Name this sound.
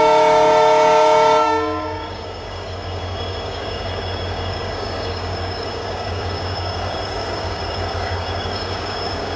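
locomotive horn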